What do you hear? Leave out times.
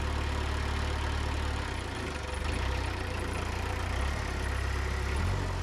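Kubota V1903 four-cylinder diesel engine started cold after its glow plugs are heated.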